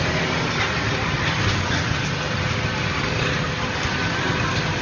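Street background noise: a steady low rumble of traffic.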